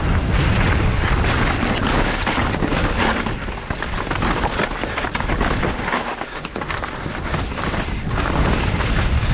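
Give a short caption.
Wind rumbling over a mountain-bike camera's microphone on a fast descent, with tyres crunching over dirt and gravel.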